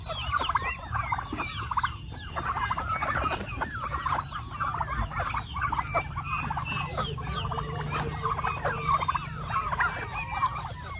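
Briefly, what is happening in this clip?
A flock of domestic turkeys, with chickens mixed in, calling nonstop: many short calls overlapping one another.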